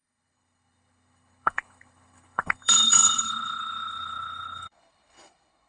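Two pairs of short rising pops, then a bell-like chime struck twice in quick succession. The chime rings on with a slow fade and cuts off suddenly after about two seconds.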